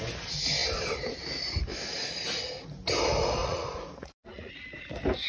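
Breathy, wheezy noises close to the microphone, with a louder rush of breath about three seconds in. After a brief cut there are a few sharp clicks of handling.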